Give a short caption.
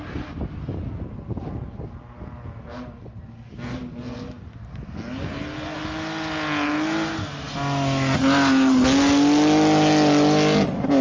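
Rally car engine revving hard through the gears, its pitch climbing and dropping back with each shift.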